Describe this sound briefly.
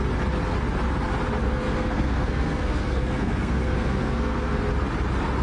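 Engines of road-paving machinery running steadily.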